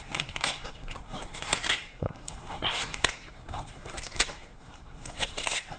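A person chewing juicy mini watermelon flesh, with wet crunching and many short mouth clicks and crackles.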